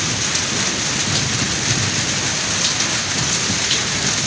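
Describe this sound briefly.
Heavy rain falling steadily, an even hiss.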